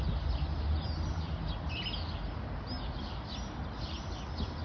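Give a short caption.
A large dog chewing and mouthing a chocolate bar still in its wrapper.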